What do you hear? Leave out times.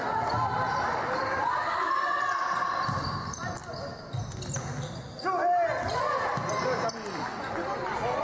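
Basketball bouncing on a hardwood court during play, with players' shoes and movement, in the echo of a large sports hall.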